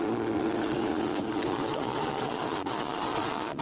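An idling vehicle engine, a steady hum with a faint held tone over it, broken by a few faint clicks.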